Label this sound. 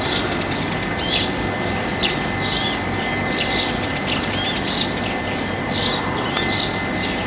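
bird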